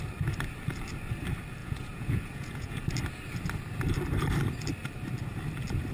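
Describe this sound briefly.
Mountain bike rolling along a dirt forest trail: steady tyre noise with a low rumble and many small rattles and knocks as the bike goes over bumps.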